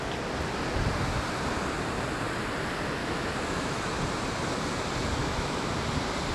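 Wind buffeting the action camera's microphone: a steady rushing noise with an uneven, gusty rumble underneath.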